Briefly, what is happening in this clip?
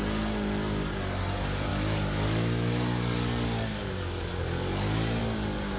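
Can-Am Defender XMR side-by-side's V-twin engine revving hard.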